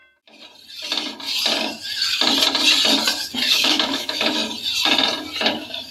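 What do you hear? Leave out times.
A long metal spatula scraping the bottom of an aluminium kadai as it stirs milk being heated, in irregular rasping strokes.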